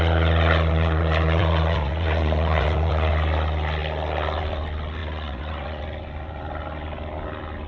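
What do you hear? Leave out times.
Single-engine propeller light aircraft at full takeoff power, a steady engine and propeller drone.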